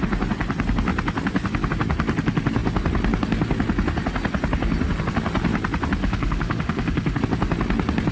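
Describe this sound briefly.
Helicopter in flight heard from inside the passenger cabin: a steady, rapid rotor chop over the engine's low drone.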